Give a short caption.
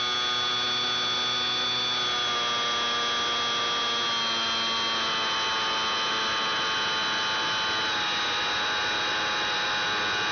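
Bixler 3's electric motor and pusher propeller whining steadily, heard from on board the plane, its pitch stepping down or up a little several times as the throttle changes; a steady hiss runs underneath.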